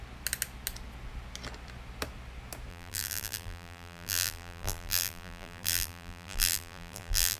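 Small wrench tightening a GoPro mount screw: metal clicks and short scraping strokes as the wrench is turned and shifted, with a quick run of clicks about three seconds in.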